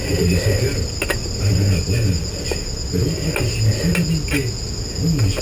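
Steady high buzzing of insects, with a few sharp metallic clicks from a wrench working the motorcycle's rear-axle chain adjuster, one about a second in and two more in the middle.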